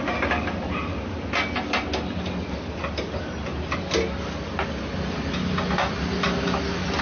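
Hand screwdriver backing out small screws from a mini table saw's metal frame: a handful of sharp clicks and taps, the loudest about five and a half seconds in, over a steady low hum.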